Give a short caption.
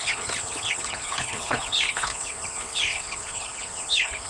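Many baby chicks peeping, a dense run of short, high chirps that each slide down in pitch, over a steady high drone of insects.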